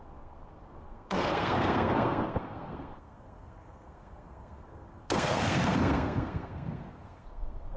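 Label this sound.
rifle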